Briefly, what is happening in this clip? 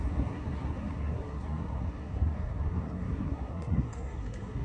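Steady low rumble of passing road traffic.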